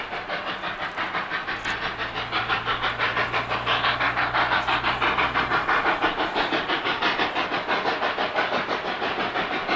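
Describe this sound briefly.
Three-foot narrow-gauge steam locomotive working hard upgrade: its two cylinders exhaust in a rapid, steady beat of chuffs with steam hiss.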